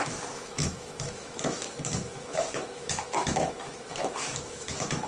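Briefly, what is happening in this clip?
German Shepherd dogs gnawing on chews.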